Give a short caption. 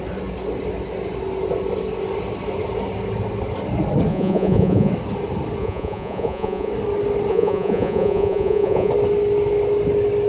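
Seibu 2000-series electric train (set 2453F) running, heard from inside the car: a steady motor and gear whine that slowly rises in pitch as the train gathers speed.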